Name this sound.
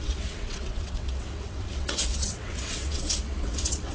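handling noise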